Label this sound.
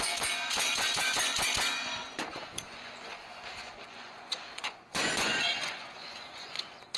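gunfire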